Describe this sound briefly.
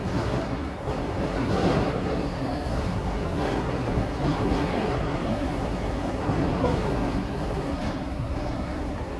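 Steady, rumbling noise of heavy vehicles and city traffic, rising and falling.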